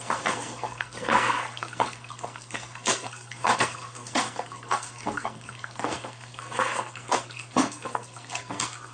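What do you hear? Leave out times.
Water dripping into an aquarium.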